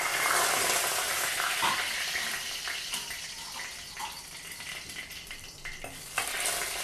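Hot oil sizzling in a steel kadai during tempering, with mustard seeds spluttering and a steel ladle stirring and knocking against the pan. The sizzle is strongest at the start, fades, and swells again near the end.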